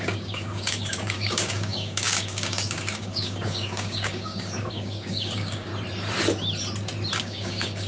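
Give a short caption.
Soaked buff willow rods being wound and tucked into a wreath hoop by hand: irregular rustling, creaking and ticking as the rods rub and flex against each other. There are a few sharper clicks.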